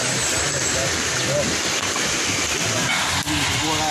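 Steady rushing of a nearby stream, with a couple of faint clicks.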